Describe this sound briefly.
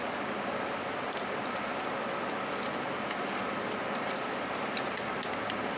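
Light metallic clicks and taps of a hand wrench working the engine-computer bracket bolts on an intake manifold, scattered and irregular.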